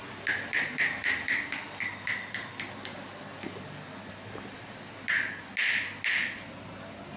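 Fingers snapping: a quick run of about a dozen sharp snaps, then a pause and three louder snaps near the end.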